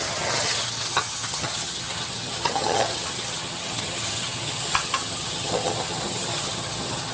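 Chicken breast sizzling hard in a hot sauté pan just deglazed with white wine. Several sharp metal clicks come as tongs turn the chicken against the pan.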